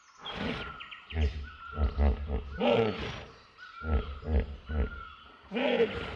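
Hippopotamus calling: two bouts of rapid, deep pulsed grunts, the first starting about a second in and the second about three and a half seconds in, each building to a louder call.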